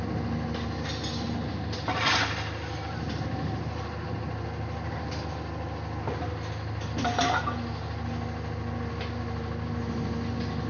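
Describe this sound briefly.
Diesel engine of a Cat wheeled material handler running steadily while it swings its scrap magnet over a gondola car. Four loud metal clanks break through, the last one ringing, as scrap strikes metal.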